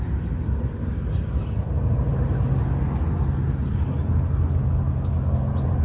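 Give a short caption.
A low engine drone with a steady pitch, growing gradually louder, over low wind rumble.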